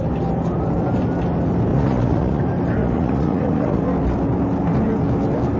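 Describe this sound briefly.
Police siren wailing in slow rises and falls, over heavy engine, tyre and wind noise from a patrol car driving fast.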